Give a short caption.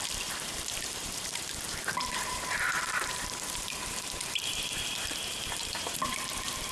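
Water dripping in a cave.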